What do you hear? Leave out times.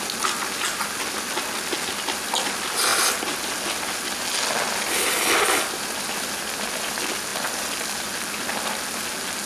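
Loud slurping of Shin Ramyun instant noodles, about ten separate slurps in the first two-thirds, with quieter eating noises between them.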